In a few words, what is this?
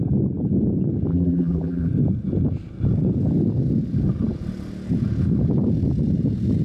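ATV engine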